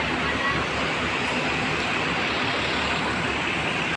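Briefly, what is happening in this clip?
Loud, steady din of an indoor bus terminal: a low rumble of idling buses and traffic noise.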